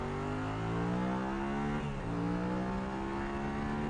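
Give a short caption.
Yamaha FZ-07's 689cc parallel-twin engine pulling hard under throttle, its pitch climbing steadily.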